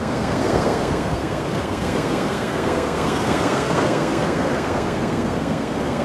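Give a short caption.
Motor yachts running past at speed: the rush of their bow spray and churning wake swells and fades several times as the boats go by, with wind on the microphone. A faint low engine hum sits under the water noise in the later part.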